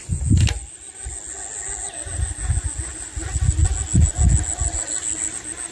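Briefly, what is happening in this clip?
Insects chirring steadily at a high pitch while a rod and reel cast a lure.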